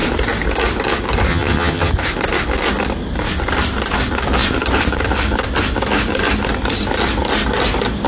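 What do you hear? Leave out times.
Thin plastic bottles being handled and squeezed: a busy, irregular crinkling and clicking of plastic.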